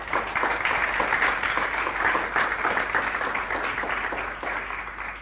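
Audience applauding: many hands clapping together, swelling quickly just after the start and tapering off toward the end.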